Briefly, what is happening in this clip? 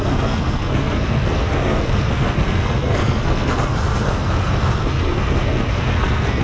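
Steady wind rushing over a helmet- or bike-mounted GoPro microphone, over the low drone of a Honda ST1300 Pan European's V4 engine cruising at road speed.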